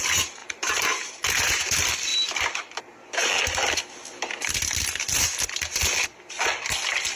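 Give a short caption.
Crinkling and rustling of plastic packaging and film, with sharp clicks of a plastic lid and container being handled, as a self-heating instant rice pot is unpacked and a plastic-wrapped spoon is unwrapped.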